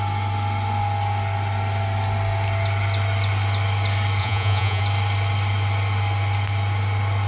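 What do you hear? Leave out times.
Electric potter's wheel running, a steady low hum with a higher whine.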